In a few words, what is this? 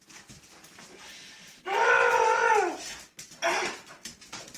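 dog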